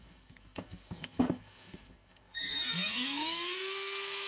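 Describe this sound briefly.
Replacement Aliexpress brushed DC motor in an opened Milwaukee M12 BDD drill, test-run on the battery.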